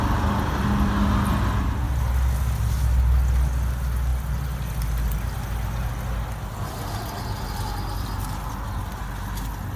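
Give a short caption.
Outdoor background noise: a steady low rumble that slowly fades.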